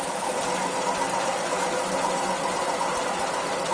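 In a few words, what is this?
rice mill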